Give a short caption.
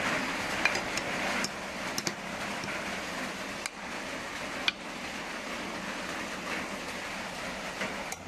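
Metal ladle and spoon clinking now and then against a glass bowl and a ceramic pot as noodle soup is served, over a steady hiss of rain.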